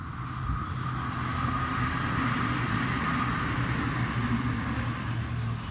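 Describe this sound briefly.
Electric narrow-gauge railcar passing by.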